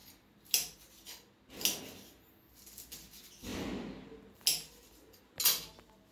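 Kitchen knife slicing green chillies on a chopping board: about four separate sharp knocks of the blade striking the board, with a longer scraping noise near the middle.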